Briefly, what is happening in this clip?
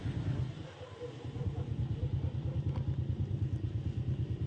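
A steady, low motor-vehicle engine rumble.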